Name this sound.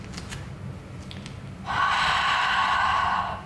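breathing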